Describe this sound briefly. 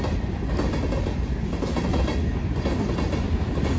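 BNSF freight train rolling past, a steady rumble of freight cars with the wheels clicking over rail joints.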